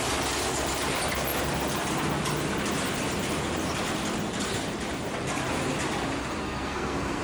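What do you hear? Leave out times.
Street traffic: road vehicles passing.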